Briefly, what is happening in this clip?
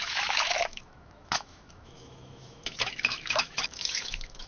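Liquid being poured and splashing, in several separate pours.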